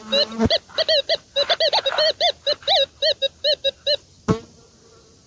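Metal detector sounding off on a target: a fast run of short, warbling beeps, about four or five a second, as the coil is swept back and forth over the spot. The beeps stop a little past halfway. There is a sharp knock about half a second in and a louder one shortly after the beeps stop.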